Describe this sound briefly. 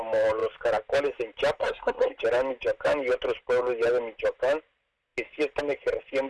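A person speaking in continuous phrases over a telephone line, the voice thin and phone-quality.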